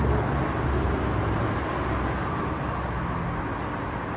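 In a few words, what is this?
train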